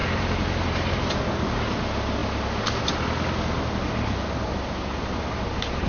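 Wind buffeting the microphone in a steady low rushing rumble, with a few sharp clicks: one about a second in, a quick pair near the middle, and one near the end.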